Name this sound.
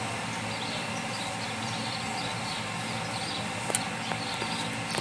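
birds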